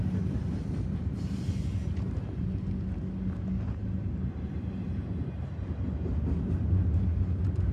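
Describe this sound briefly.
Double-stack container train's well cars rolling past, a loud steady rumble of steel wheels on rail.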